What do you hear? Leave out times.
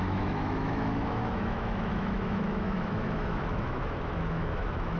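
KTM Duke 890 GP's parallel-twin engine running under way.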